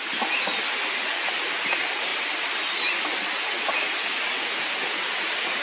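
Steady outdoor hiss with faint, high bird calls: two falling whistles, about half a second and three seconds in, and a short note in between.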